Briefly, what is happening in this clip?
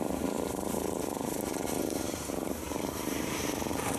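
Nine-week-old tabby kitten purring continuously.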